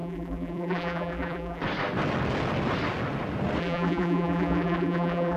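Combat sound of a kamikaze attack on a carrier: a steady droning aircraft engine, joined after about a second by a dense, loud rumble of anti-aircraft gunfire and explosions that swells again about one and a half seconds in and keeps going.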